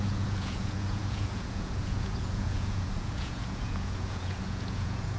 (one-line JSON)
{"title": "Northville, MI, USA - Mill Race Village", "date": "2012-05-27 11:19:00", "description": "A morning stroll through the old village.", "latitude": "42.43", "longitude": "-83.48", "altitude": "246", "timezone": "America/Detroit"}